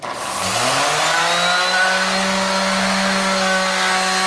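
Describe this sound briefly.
Random-orbital (DA) sander with a 320-grit pad sanding the face of a cast iron skillet.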